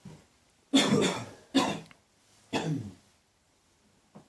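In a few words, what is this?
cough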